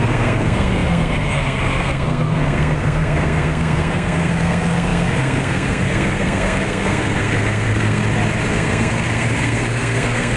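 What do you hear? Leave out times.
Engine and road noise of a vehicle driving along a highway.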